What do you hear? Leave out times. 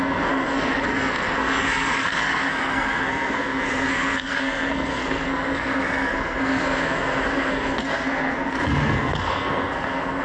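Ice hockey play heard from a player's own point of view: a steady rush of skate and air noise over a steady low hum.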